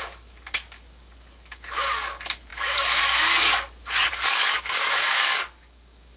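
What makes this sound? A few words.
drill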